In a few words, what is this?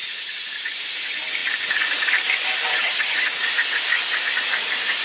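aerosol spray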